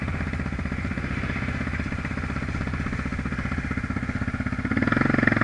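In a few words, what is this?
motorcycle engine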